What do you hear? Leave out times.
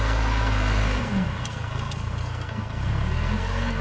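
Case 580 Super K backhoe loader's diesel engine running under load as its front bucket pushes into brush. The engine note dips and rises again several times.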